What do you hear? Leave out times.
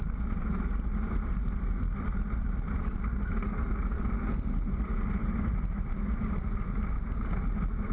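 Steady rushing rumble of wind and tyres on asphalt, picked up by a GoPro mounted on a mountain bike during a fast road descent.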